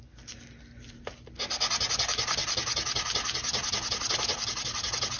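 Cast resin die rubbed back and forth on wet 600-grit sandpaper, a rapid scratchy rasping that starts about one and a half seconds in and stops shortly before the end, as the rough sprue corner is ground down flush.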